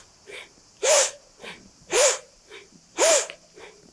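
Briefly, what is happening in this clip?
A woman doing forceful, rhythmic yoga breathing.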